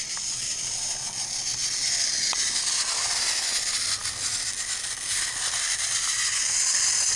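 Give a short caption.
A battery-powered TrackMaster toy engine's small motor and gears whirring steadily as it runs along plastic track, growing louder and softer as it comes nearer and moves away.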